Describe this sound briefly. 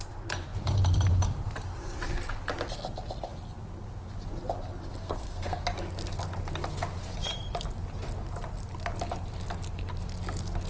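Texturing roller working wet primer on a boat's cockpit floor to raise a non-skid texture.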